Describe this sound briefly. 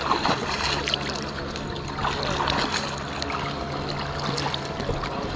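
Water lapping and splashing right against a camera held at the surface, with swimmers paddling close by, over a steady low hum.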